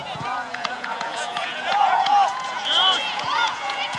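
Overlapping shouts and calls of players and spectators across an open soccer field during play: many short, rising-and-falling voices at different distances, loudest about two and three seconds in.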